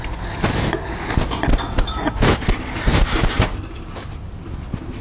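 A budgie moving over the wire floor grate of its cage, making about ten sharp, irregular taps and clicks with a light rustle over a few seconds.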